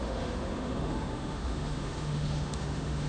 dry leaves of a bush in the wind, creaking fence, crows
the city, the country & me: march 18, 2013
Berlin, Germany, 18 March 2013, 14:07